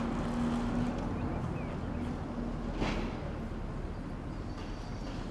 taormina, piazza IX.aprile - piazza IX.aprile, morning
same place in the morning, clean up service
Taormina ME, Italy